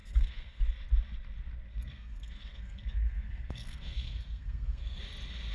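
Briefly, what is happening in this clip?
Strong wind buffeting the camera microphone while flying a small paraglider.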